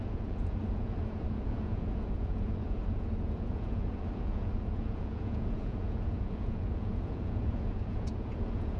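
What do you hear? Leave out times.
Steady road and engine noise inside a moving car's cabin: an even low rumble with a steady hum, and a few faint ticks.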